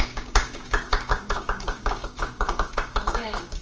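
A few people clapping in a small room, in sharp claps about five a second.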